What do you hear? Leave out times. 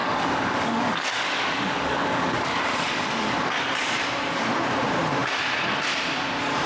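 Ice hockey play in a rink: a steady scrape of skates on the ice.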